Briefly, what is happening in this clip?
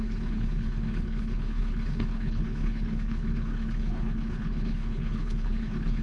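Boat motor running steadily at slow trolling speed: a constant low hum with a steady drone.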